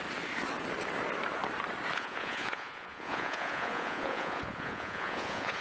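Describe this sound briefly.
Ice hockey skates scraping and carving on the rink ice, a continuous hiss, with several sharp clacks of sticks and puck scattered through it.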